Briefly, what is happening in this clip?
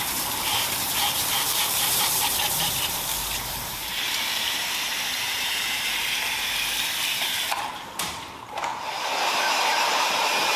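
Water jet from a pressure-washer gun rinsing a car's alloy wheel and tyre.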